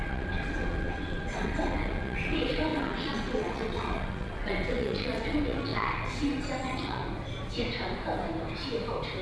South Shaanxi Road Station, Shanghai - On the platform
On the platform waiting for the train, Voice message broadcasting station, Binaural recording, Zoom H6+ Soundman OKM II
Shanghai, China